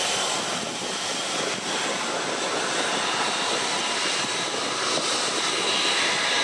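A Fokker 70's two Rolls-Royce Tay turbofans running as the jet rolls along the runway, a steady jet rumble with a faint high whine on top.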